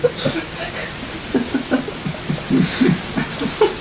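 Soft, breathy giggling and laughter from a young boy and a woman, in short broken bursts quieter than the loud laughter just before.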